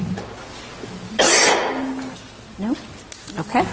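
One short, loud cough from a person about one and a half seconds in. A few faint, brief vocal sounds follow near the end.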